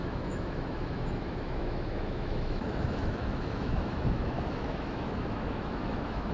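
Steady rushing noise of road traffic and wind, with no distinct events.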